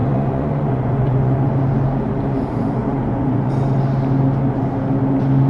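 Refrigeration plant of a freezing tunnel running steadily, a constant low machine hum, as the tunnel pulls down toward its -35 °C setpoint.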